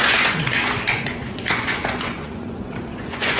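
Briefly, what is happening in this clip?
A small plastic candy wrapper crinkling as it is handled, in several short rustles.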